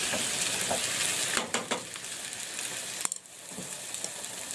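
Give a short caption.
Sliced water chestnuts and bamboo shoots sizzling in a saucepan while a wooden spatula stirs and scrapes them.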